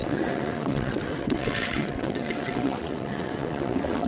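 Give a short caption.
Water lapping against the hull of a small boat, with wind on the microphone and a few light knocks.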